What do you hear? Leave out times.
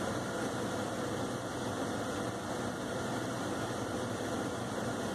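Chevrolet Cavalier idling, heard from inside the cabin: a steady low engine hum under an even rush of air noise.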